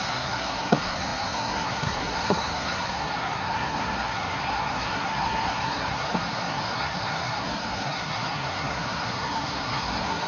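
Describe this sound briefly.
Sound-equipped HO scale model diesel locomotive running.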